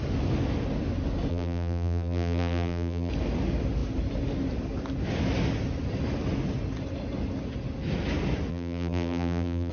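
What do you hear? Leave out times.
Freight train of autorack cars rolling past at close range: a steady low rumble of steel wheels on rail.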